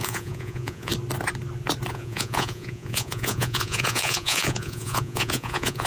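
Photocards being handled and sorted by hand: light, irregular clicks as cards are tapped down onto a table and against each other, with a short stretch of denser sliding and shuffling about four and a half seconds in. Faint, over a low steady hum.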